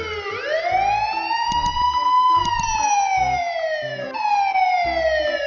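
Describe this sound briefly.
Police siren wailing, its pitch sliding slowly down and back up in long sweeps.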